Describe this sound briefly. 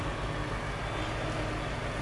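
Truck diesel engine running at low speed while the truck and trailer are manoeuvred back into a yard.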